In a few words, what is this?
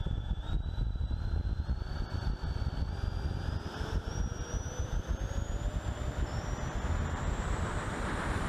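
ducted fan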